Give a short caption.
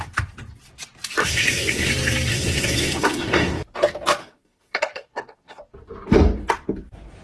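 Electric smart toilet flushing.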